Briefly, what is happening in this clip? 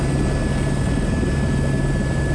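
Airbus H125 helicopter heard from inside the cockpit during its descent to a landing: a steady rotor and turbine drone with a thin, constant whine over it, unchanging throughout.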